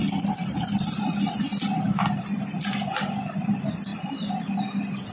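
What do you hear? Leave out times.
Glossy plastic sticker sheet crinkling and rustling as stickers are peeled off their backing paper by hand, with scattered small clicks and ticks, over a steady low hum.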